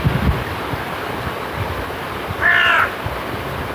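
A single short, harsh bird call, like a crow's caw, about two and a half seconds in. A few soft, low knocks come in the first half-second.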